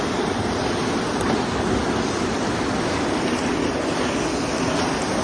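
Whitewater river rapids rushing steadily close by.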